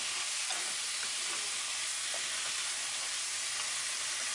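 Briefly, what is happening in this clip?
Bitter melon, pork and tofu sizzling steadily in a hot frying pan, with a wooden spatula scraping and tapping against the pan as the stir-fry is turned.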